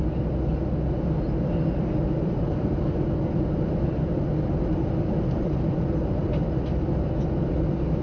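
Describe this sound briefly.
Steady cabin noise of a Boeing 737-700 in flight, heard from a window seat by the wing: the drone of its CFM56-7B turbofan engines and the rush of air past the fuselage.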